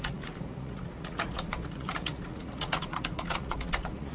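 Typing on a computer keyboard: an uneven run of quick keystrokes, with a faint steady low hum underneath.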